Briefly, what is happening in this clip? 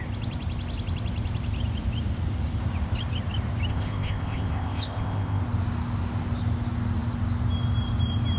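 Songbirds chirping and trilling, over the steady low rumble of a distant approaching freight train that slowly grows louder.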